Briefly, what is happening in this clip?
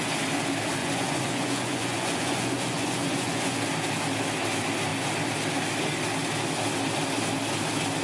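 QX-608 brush-roller potato peeling and washing machine running: a steady mechanical drone from its 0.75 kW motor and six rotating brush rollers, mixed with potatoes tumbling and knocking over the brushes under a water spray.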